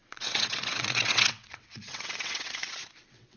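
A tarot deck being shuffled by hand in two bursts of about a second each, with a short pause between them.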